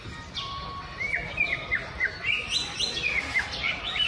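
Small birds chirping: short, quick, repeated chirps that come thicker and louder from about a second in.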